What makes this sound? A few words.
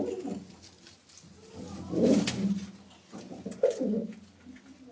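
pigeon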